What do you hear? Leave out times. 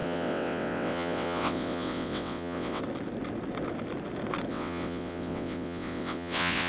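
Gas canister backpacking stove hissing steadily under a pan.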